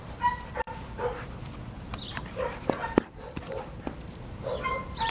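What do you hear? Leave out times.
A dog playing with a knotted rope toy: scuffling and repeated knocks.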